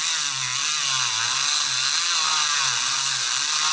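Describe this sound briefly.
Electric engraving pen buzzing loudly while held against a stripped screw in a MacBook Pro's bottom case, its pitch wavering up and down as it is pressed.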